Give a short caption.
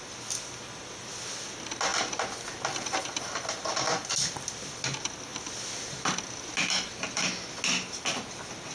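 Irregular clicks, taps and small knocks of a screwdriver working screws out of an all-in-one computer's metal chassis and of its plastic bottom panel being handled and lifted off.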